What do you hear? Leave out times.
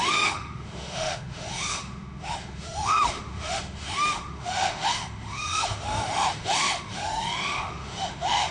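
FPV racing quadcopter's brushless motors and propellers whining in flight, the pitch swooping up and down in quick arches as the throttle is punched and chopped through flips and rolls.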